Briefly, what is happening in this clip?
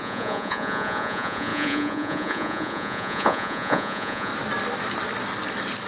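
Cornmeal-coated crappie fillets frying in hot grease in a cast iron skillet: a steady, hissing sizzle, with a few light clicks as metal tongs turn the fillets.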